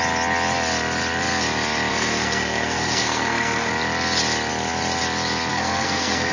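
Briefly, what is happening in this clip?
Backpack brush cutter's small petrol engine running steadily at cutting speed, its pitch rising and dipping slightly as the cutting head works through tall grass and weeds.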